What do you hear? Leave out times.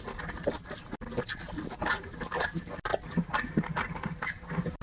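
Close-miked eating sounds: chewing and mouth noises in a rapid run of small clicks and smacks, with fingers mixing rice and curry on a plate.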